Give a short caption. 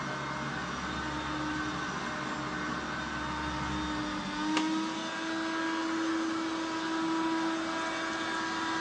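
Hoover Turbomaster U4362 upright vacuum cleaner running with a steady motor hum.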